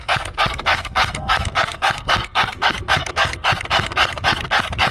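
Airsoft gun firing shot after shot in a steady, fast string of sharp cracks, about five a second, a pace of rapid single trigger pulls rather than full-auto.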